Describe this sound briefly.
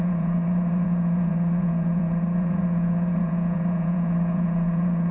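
Tow boat's engine running steadily at speed.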